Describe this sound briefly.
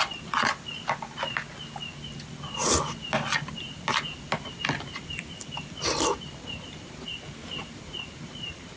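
A metal spoon clinking and scraping on a plastic plate in irregular, sharp knocks while scooping rice soaked in coconut milk, with close-miked eating sounds.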